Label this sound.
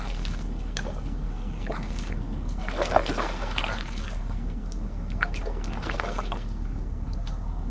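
kayak paddle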